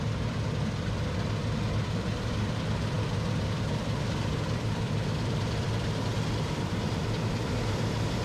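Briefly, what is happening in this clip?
Large farm-machinery diesel engine running steadily under harvest work, with a deep steady hum.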